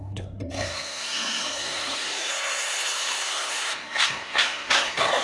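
A power tool's motor running with a high whine that steps up in pitch, then a few quick rubbing strokes of sandpaper worked by hand on wood.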